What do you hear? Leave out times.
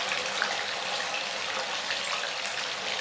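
Paneer cubes deep-frying in hot oil in an aluminium kadhai: a steady sizzle with small crackles as the oil bubbles hard around the freshly added cheese.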